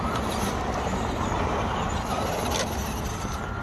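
Electric Traxxas Rustler RC stadium truck driving over dirt and gravel: a steady rushing noise of motor and tyres, with a single sharp tick a little before the end.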